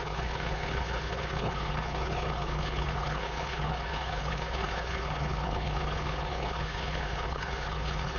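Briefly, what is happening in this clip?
Gas engine of a CountyLine 32-ton hydraulic log splitter running steadily while firewood rounds are split, its note shifting slightly a few times as the ram works.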